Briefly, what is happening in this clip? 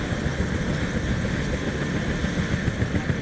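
Helicopter running close by: a loud, steady rotor chop over the turbine.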